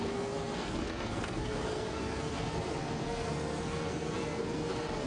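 Steady engine and road noise inside a moving Humvee's cabin, with a whining tone that slowly creeps up in pitch and falls away near the end.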